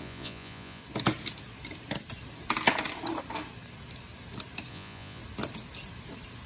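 A small screwdriver picking and prying inside a steel automatic-transmission clutch drum, making irregular metallic clicks and clinks, with the sharpest knocks about a second in and around three seconds in.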